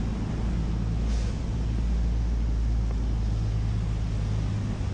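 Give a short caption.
Rainy city street: a steady hiss of rain and car tyres on wet asphalt.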